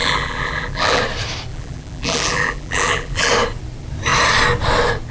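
A woman's faint, uneven breathing: about seven short gasping breaths and sighs, spaced irregularly, over a low room hum.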